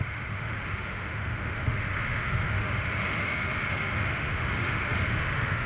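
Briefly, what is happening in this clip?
Airflow rushing past a paraglider pilot's camera in flight.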